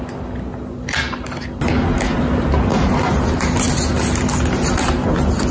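Printed card bookmarks being handled and shuffled by hand, a soft rustle of card stock, with a few sharp clicks: one about half a second in, others near the middle.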